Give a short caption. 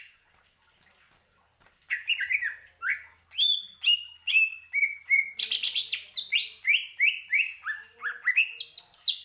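Male green leafbird (cucak ijo) singing.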